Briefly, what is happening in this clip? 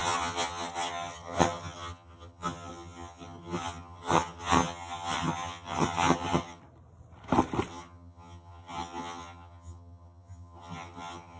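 Paperboard carton being torn open and handled, with the foil stick packets inside rustling and crinkling: uneven bursts of tearing, scraping and crinkling packaging with sharp clicks and taps of card.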